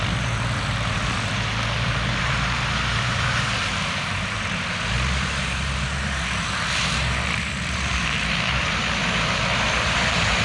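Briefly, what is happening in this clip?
Zlin Z-137T Agro Turbo's turboprop engine running on the ground.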